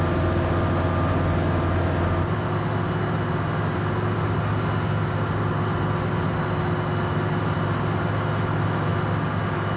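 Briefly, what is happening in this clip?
A drilling rig's heavy engine and hydraulics run steadily, with a constant low drone and a steady whine.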